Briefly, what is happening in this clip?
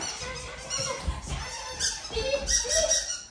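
A small dog's excited short whines and yips.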